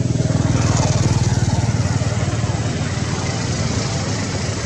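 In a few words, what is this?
vehicle engine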